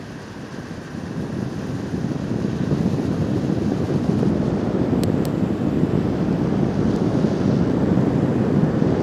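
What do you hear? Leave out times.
Wind rushing over the microphone and longboard wheels rolling on asphalt, growing louder as the board picks up speed down the hill.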